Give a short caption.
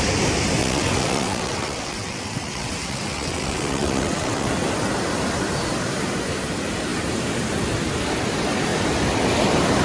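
Ocean surf breaking and washing up a sandy beach, swelling and easing in three slow surges, the first the loudest.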